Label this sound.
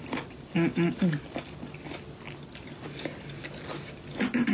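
chewing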